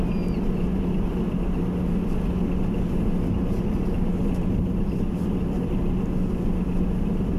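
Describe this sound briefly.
Steady hum from the rocket test stand during the automatic pre-ignition sequence.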